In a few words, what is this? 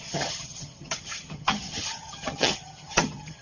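broom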